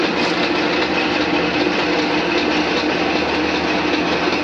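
Hendey eight-speed engine lathe running: a steady mechanical whir from its motor and gear train, with a constant hum and a thin high whine over it.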